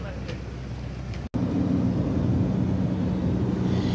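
Road and engine noise inside a moving car's cabin, low and rumbling. About one and a half seconds in it breaks off for an instant at a cut, then carries on as a steadier, slightly louder hum.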